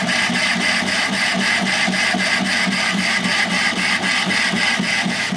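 Metal lathe running with a boring bar cutting the bore of a cast valve body. The machining noise is steady and pulses rhythmically about six times a second.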